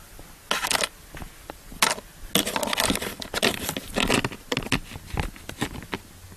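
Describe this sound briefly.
Irregular clicks, knocks and rustles of a hand-held camera being handled while someone walks across a tiled floor.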